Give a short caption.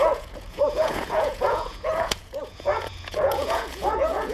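A dog giving short yapping and whining calls over and over, with the crinkle of bubble-wrap plastic being handled and pulled open.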